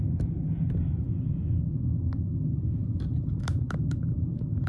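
Steady low hum of an idle embroidery machine with its projector on, with a few light, sharp clicks scattered through.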